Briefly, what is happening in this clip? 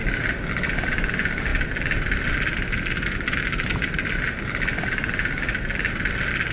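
Black-billed capercaillie courtship display: a steady hiss with scattered sharp clicks.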